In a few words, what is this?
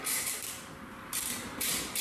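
bar-end mirror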